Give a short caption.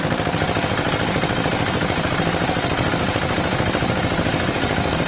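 Single-cylinder diesel engine of a two-wheel walking tractor running with a fast, pounding exhaust beat.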